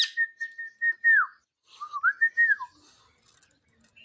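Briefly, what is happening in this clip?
Pet green parakeet squawking close up.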